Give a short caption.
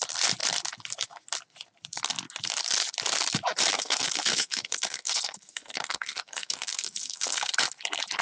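A trading-card box is cut open with a small blade.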